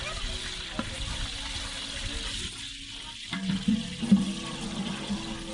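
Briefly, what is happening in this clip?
Food sizzling in hot oil in a cooking pot as it is fried and stirred, with scattered clicks and scrapes of a spoon against the pot.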